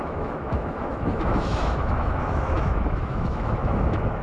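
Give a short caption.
Wind buffeting the microphone of a moving bicycle, with rumbling road noise.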